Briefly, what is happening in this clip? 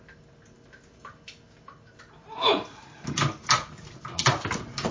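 Metal clicks, knocks and scrapes of a wrench and tool working on a brass compression angle stop valve on a copper water pipe.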